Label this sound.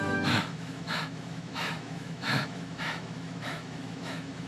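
breathing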